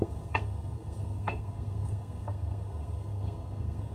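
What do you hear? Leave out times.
Fried rice being pushed out of a non-stick wok into a ceramic bowl with a silicone spatula.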